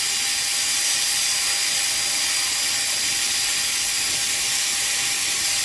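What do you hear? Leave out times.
Hegner scroll saw running steadily with a hiss and a faint constant whine.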